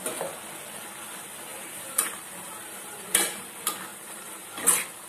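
A spoon stirring masala noodles in a metal kadai, scraping and knocking against the pan about five times. A steady sizzle comes from the simmering pan.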